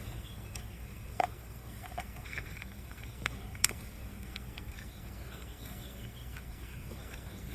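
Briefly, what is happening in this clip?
Phillips screwdriver backing screws out of a plastic 30-amp RV plug: scattered light clicks and ticks of the tool and screws on the plastic.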